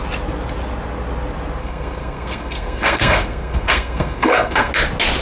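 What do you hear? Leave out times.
Handling and opening a cardboard trading-card box.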